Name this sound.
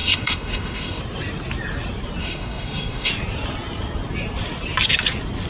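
spoon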